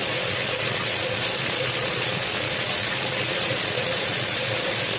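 Pots of water boiling on the stovetop: a steady, even hiss with a faint steady hum under it.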